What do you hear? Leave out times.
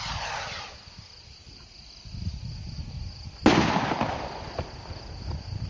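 Two Heat Seeker firework rockets going up, each with a brief rushing hiss that falls in pitch as it climbs.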